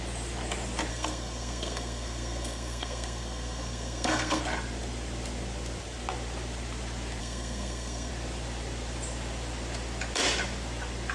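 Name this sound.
sewing machine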